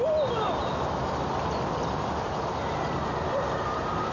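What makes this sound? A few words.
child voice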